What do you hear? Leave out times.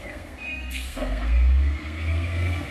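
Heavy construction machine's diesel engine running and revving.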